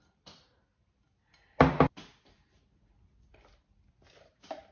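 A spoon scraping and tapping against a plastic measuring jug as thick cheesecake mixture is tipped out into a ceramic mixing bowl. There is a loud double knock about two seconds in and a few lighter taps after it.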